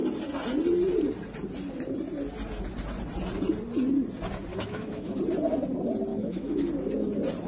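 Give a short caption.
A flock of racing pigeons cooing, many overlapping low, warbling coos going on continuously.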